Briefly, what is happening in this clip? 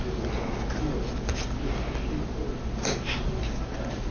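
Tarot cards being laid down one at a time on a wooden tabletop.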